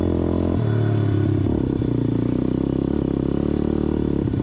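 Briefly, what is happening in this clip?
MRF 140 RC-Z pit bike's single-cylinder four-stroke engine running while riding, its pitch rising and falling again and again as the throttle is opened and closed.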